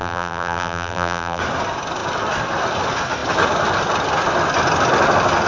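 Roller coaster lift chain clattering steadily as the train is hauled up the lift hill, the noise growing louder about three and a half seconds in.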